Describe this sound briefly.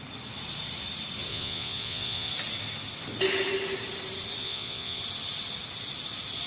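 Thin embossed aluminium stucco sheet swishing and rustling as hands slide over it, laying and pressing it flat onto plywood.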